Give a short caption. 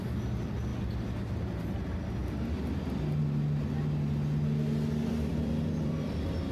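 Cummins ISBe 6.7 straight-six diesel of a city bus with an open exhaust, heard from inside the cabin.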